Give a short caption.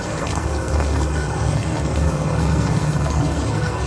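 Curry gravy bubbling at the boil in an aluminium pan as boiled eggs are set into it, over a low steady hum.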